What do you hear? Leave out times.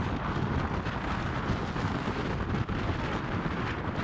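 Strong wind buffeting the microphone over the steady rush of choppy waves and water along a yacht's bow.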